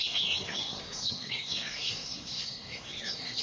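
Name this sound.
birds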